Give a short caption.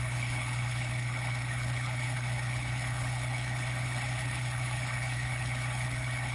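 Kawasaki Vulcan 900 motorcycle's V-twin engine running at a steady, unchanging pitch, a constant drone with no revving or gear changes.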